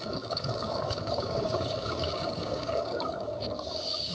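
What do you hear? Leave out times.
Scuba diver's breathing heard underwater through a regulator.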